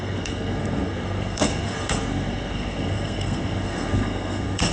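Sharp metal clicks of a hex key against the socket-head screws in a steel chain sprocket's hub as the screws are turned in. Two loud clicks come about half a second apart in the middle and another near the end, over a steady low hum.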